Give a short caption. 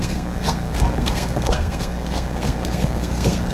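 Metal spoon scraping the seeds and stringy pulp out of pie pumpkin halves, a run of irregular rasping strokes, with a few louder knocks against the wooden cutting board. A steady low hum runs underneath.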